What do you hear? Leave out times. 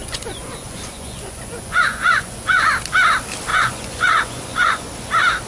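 A crow cawing.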